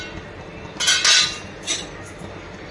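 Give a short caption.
Metal pot lid and metal serving spoon clattering and clinking against the cooking pot and stovetop.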